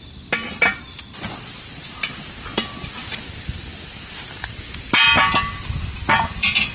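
Cast-iron Dutch oven and lid clanking as they are handled: a few metal knocks with a short ring, the loudest about five seconds in. Insects trill steadily throughout.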